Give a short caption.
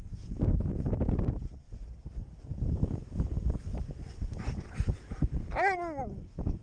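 Gloved hands digging and scooping snow, with crunching and scuffing against the camera.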